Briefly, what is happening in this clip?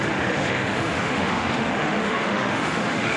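Loud, steady arcade din: many voices talking at once over the noise of the game machines.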